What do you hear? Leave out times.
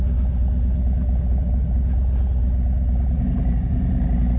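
Harley-Davidson motorcycle's V-twin engine running steadily while the bike is ridden.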